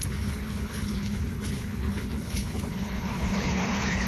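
Farm tractor engine idling, a steady low rumble.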